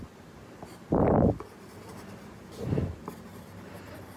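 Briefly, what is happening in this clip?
Wooden pencil scratching on paper in short strokes, drawing the gill lines.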